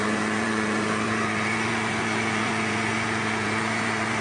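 Countertop blender motor running steadily at one speed, puréeing roasted green chiles, onion, jalapeño and garlic with a little water into a thick salsa. The hum holds an even pitch and level throughout.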